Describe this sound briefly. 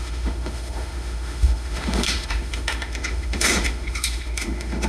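Scattered small clicks and knocks of a dimmer switch being pressed into a plastic electrical wall box and readied to be screwed in.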